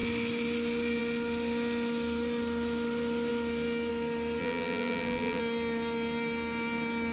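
CNC router spindle running with a steady whine as its bit mills the top face of a wooden railroad sleeper flat, with the hiss of the wood being cut.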